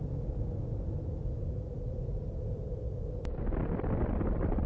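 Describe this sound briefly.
Deep explosion rumble of a hydrogen-bomb blast, loud and sustained.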